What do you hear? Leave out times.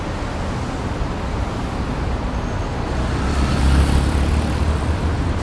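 City street traffic noise.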